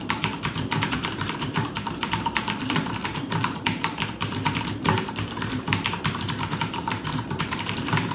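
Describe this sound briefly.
Fast, continuous typing on a mechanical keyboard with clicky blue switches.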